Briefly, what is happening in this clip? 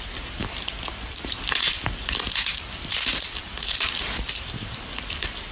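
A cat gnawing and chewing a dried fish held in its paws.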